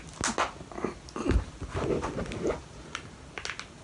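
Small plastic Teenage Mutant Ninja Turtles action figures handled at close range as a head is worked off its ball joint. Faint clicks and plastic rubbing: two sharp clicks about half a second in, then scattered softer clicks.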